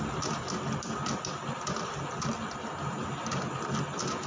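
Hard plastic clicks and clacks of a QiYi QiHeng S megaminx being turned by hand, irregular, a few a second. The puzzle is dry out of the box, with almost no lubricant.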